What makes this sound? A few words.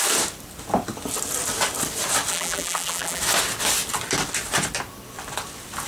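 paper envelope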